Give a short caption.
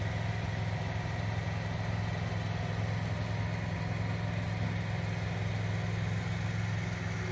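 Heavy-haul semi truck's diesel engine running with a steady low hum as the rig creeps past towing a long multi-axle trailer, over a constant rushing noise.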